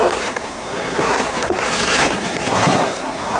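Rustling with small crackles and cracks as spruce bark is pried and peeled away from the trunk by hand, with one sharper crack under two seconds in.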